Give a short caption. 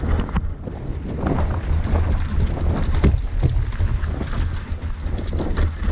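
Mountain bike rolling fast down a rocky dirt track: a steady low wind rumble on the microphone, with frequent short rattles and knocks as the tyres and frame hit stones.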